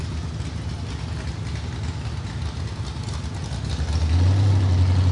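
An engine idling steadily with a low hum. It gets louder about four seconds in and holds there.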